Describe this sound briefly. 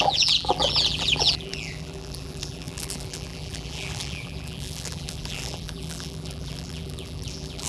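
Chickens clucking over a dense, rapid, high-pitched chirring in the background.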